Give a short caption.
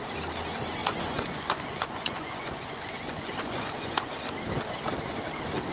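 Steady rushing wind and water noise aboard a fishing boat at sea, with a few sharp clicks and knocks scattered through it.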